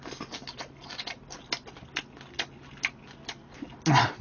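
A person chewing a mouthful of seasoned chives close to the microphone: irregular wet clicks and smacks, a few a second, with a brief louder sound just after three and a half seconds in.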